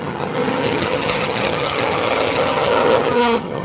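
Two drift cars sliding in tandem, their engines revving high and rising in pitch over screeching tyres. The sound drops away abruptly about three and a half seconds in.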